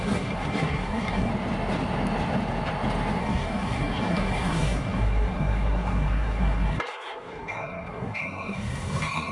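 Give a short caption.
EMD SD50-2 diesel-electric locomotives, each with a 16-cylinder 645 engine, running as the pair rolls past, wheels clicking over the rail joints.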